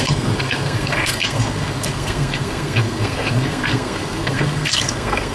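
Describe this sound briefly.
Close-up eating sounds of a mouthful of yakisoba noodles: chewing and sucking in noodle strands, with scattered wet mouth clicks and smacks.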